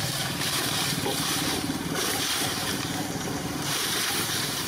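A small engine running steadily at low revs, a low pulsing hum, with several soft swells of rustling hiss over it.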